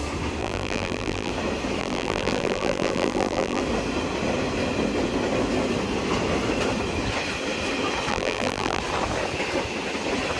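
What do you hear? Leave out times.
Empty steel-wagon freight train rolling past at close range, the wagons' wheels clattering over the rail joints in a loud, steady run.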